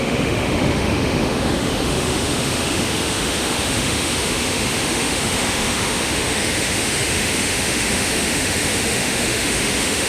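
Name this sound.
waterfall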